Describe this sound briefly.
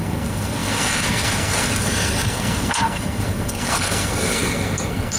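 Steel arbor and small tools handled by hand.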